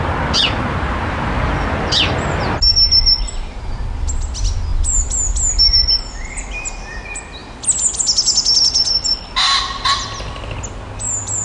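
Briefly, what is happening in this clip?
Small songbirds chirping and trilling, with many short high-pitched calls.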